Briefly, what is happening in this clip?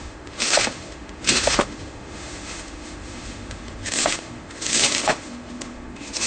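Kitchen knife slicing through a cabbage wedge on a wooden cutting board.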